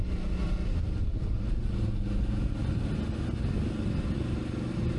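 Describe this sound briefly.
Suzuki DL650 V-Strom's V-twin engine running on the move, its note drifting slightly up and down, over heavy wind rumble on the microphone.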